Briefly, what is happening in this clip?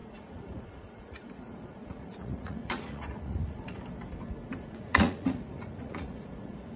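Irregular light clicks and taps of a screwdriver working on small screws and metal mounting parts, as a motor is unfastened from an analyzer's mixer assembly.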